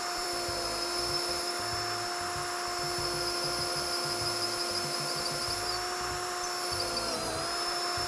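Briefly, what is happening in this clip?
Handheld power drill running steadily, boring a deep hole down through a laminated plywood rail and, by the speaker's account, through copper.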